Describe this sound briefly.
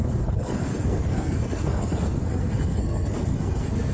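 Wind buffeting the microphone on a moving motorcycle: a loud, steady rush that covers the bike's road and engine sound.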